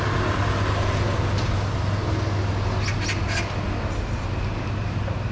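City street ambience: a steady low hum of traffic and engines, with a brief cluster of short high chirps about three seconds in.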